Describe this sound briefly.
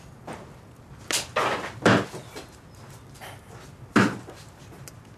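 A few scattered knocks and clatters at irregular intervals.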